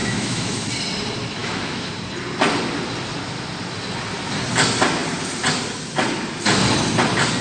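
Overhead crane running as it carries a long steel box beam slung from its hook, a steady mechanical hum with several sharp knocks scattered through it.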